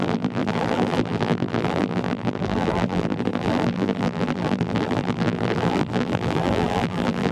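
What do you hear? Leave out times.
Fireworks display together with a passing Chūō–Sōbu line commuter train, heard as one steady, loud rumble with no distinct single bangs.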